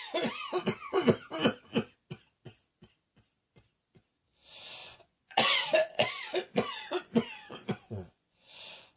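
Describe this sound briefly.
A person coughing hard in repeated fits, several bouts trailing off in a falling, voiced cough.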